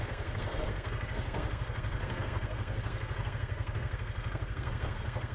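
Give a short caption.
Dual-sport motorcycle engine running at a steady, even pace, with no revving.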